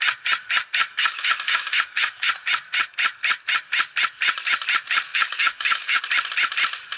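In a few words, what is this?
airsoft gun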